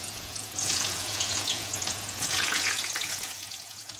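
Eggplant slices frying in hot oil in an aluminium pan: a steady, loud sizzle that swells about half a second in and again about two and a half seconds in as more slices go into the oil.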